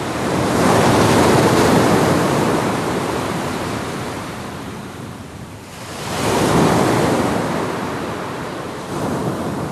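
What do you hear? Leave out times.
Sea surf.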